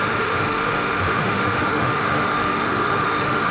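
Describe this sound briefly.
A mine water pump set running steadily close by: a constant mechanical drone with a high whine over it and no change in level.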